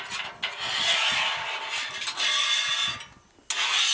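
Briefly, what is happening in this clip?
Metal scraper scraping the steel cooktop of a Blackstone flat-top griddle, cleaning off cooked-on residue after cooking.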